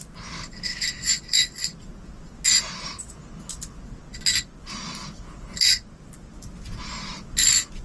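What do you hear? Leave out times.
Small metal screws and pins for an RC car kit clinking against each other and against a clear plastic parts tray as they are sorted by hand.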